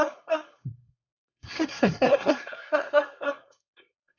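Men laughing: a few short bursts at the start, then a longer run of laughter from about one and a half seconds in that dies away a couple of seconds later.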